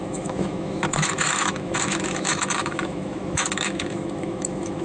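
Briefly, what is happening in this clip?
Small plastic LEGO bricks clicking and clattering as they are handled.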